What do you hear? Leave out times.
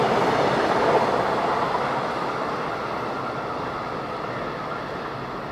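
Korail diesel-electric locomotive hauling a Saemaeul-ho passenger train passes close by at speed.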